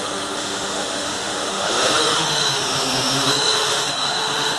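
Blade Chroma quadcopter's four motors and propellers humming, running on a nearly drained battery. About two seconds in, the hum rises in pitch and grows louder as the drone lifts off again, then holds steady in hover.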